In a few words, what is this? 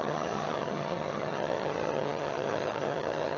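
gas torch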